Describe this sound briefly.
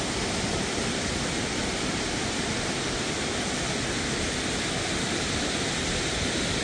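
Small waterfall on a rain-swollen mountain stream: white water pouring over rocks in a loud, steady rush.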